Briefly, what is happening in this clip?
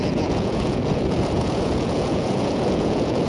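Embraer A-29 Super Tucano turboprop aircraft flying, a steady engine noise that rises and dips slightly, with wind on the microphone.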